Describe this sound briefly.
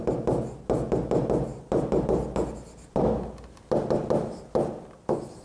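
Chalk writing on a chalkboard: clusters of quick tapping and scratching strokes, one burst per character or word, with short pauses between bursts.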